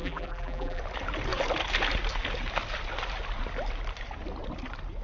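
Water splashing and sloshing at the shoreline as a hooked tailor thrashes at the surface in the shallows, irregular splashes over a steady low rumble.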